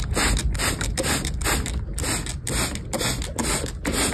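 Hand-held plastic trigger spray bottle squeezed over and over, misting water through a wire-mesh cage lid: a quick run of short hissing spritzes, about two to three a second.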